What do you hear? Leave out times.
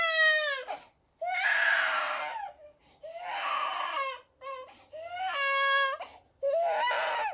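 Baby crying: a long run of loud, high wails broken by gasps and a couple of breathier sobs.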